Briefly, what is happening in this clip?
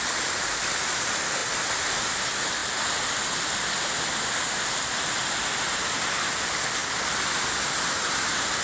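Steady rush of falling water from a waterfall and a stream pouring over a low concrete weir.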